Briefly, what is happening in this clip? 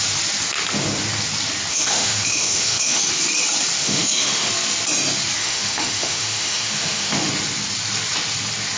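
Food sizzling in a steel wok on a gas stove, a steady frying hiss.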